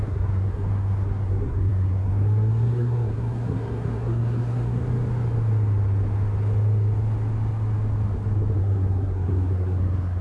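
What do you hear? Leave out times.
Subaru Forester SK5's STI sport muffler carrying the uneven, burbling note of its turbocharged flat-four under load. The engine pitch repeatedly climbs and drops back as the car accelerates and slows around a short circuit.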